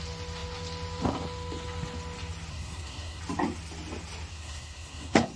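Food sizzling as it fries in a black iron kadai over a wood fire, a steady hiss. A few sharp clinks of a spoon and containers cut through it, the loudest near the end.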